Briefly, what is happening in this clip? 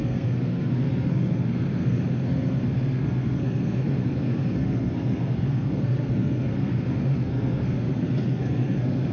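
Jet airliner cabin noise in cruise: a loud, steady low hum with rushing air above it.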